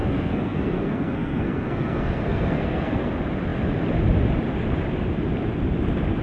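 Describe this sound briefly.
Sea waves breaking on a rocky shore, a continuous rushing of surf as foam washes over and between the stones, with wind buffeting the microphone.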